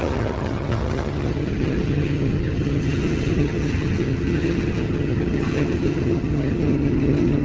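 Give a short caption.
Freight train of tank cars rolling past, steel wheels clicking over the rail joints.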